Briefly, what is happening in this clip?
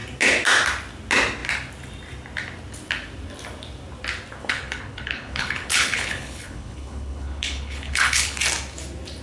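Kinder Joy eggs' foil-plastic wrappers crinkling and tearing as they are unwrapped by hand, in irregular crackly bursts.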